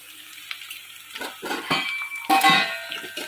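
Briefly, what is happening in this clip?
A spoon stirring and scraping frying onion masala in a clay pot over a faint sizzle.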